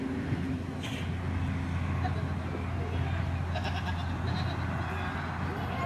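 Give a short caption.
Barnyard sounds: goats bleating and a pigeon cooing, with a small child's short vocal sounds over a steady low hum.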